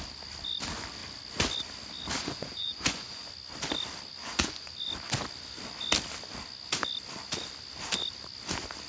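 Steady walking footsteps on leaf-covered ground, about two steps a second, over crickets chirping: a steady high trill with short chirps every second or so.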